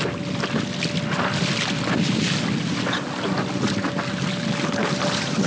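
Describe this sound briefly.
Electric SUP board under way on choppy water: a steady whine from its Flipsky 6374 brushless motor over water splashing against the board and wind on the microphone.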